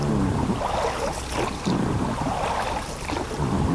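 Water lapping softly against the hull of a small boat sitting on calm water, with faint indistinct voices now and then.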